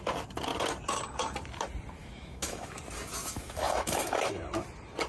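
Scattered clinks and knocks of metal tools and parts being handled and set down on a concrete floor, with a quick run of sharper clicks about three and a half seconds in.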